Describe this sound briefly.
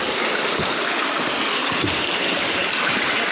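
Shallow mountain stream running over stones: a steady rush of water.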